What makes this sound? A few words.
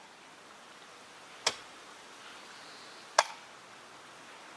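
digging tool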